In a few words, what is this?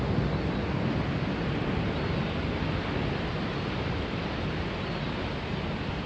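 ocean waves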